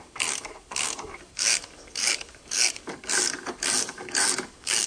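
Ratchet wrench clicking in repeated back-and-forth strokes, about two a second, tightening mounting bolts.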